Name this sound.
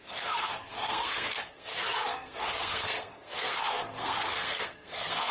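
crosscut saw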